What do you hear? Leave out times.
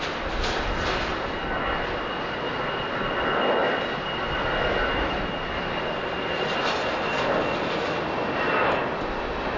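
Airbus A320 jet engines at takeoff thrust through the takeoff roll and lift-off: a loud, steady jet noise with a high fan whine that slowly drops in pitch as the aircraft passes.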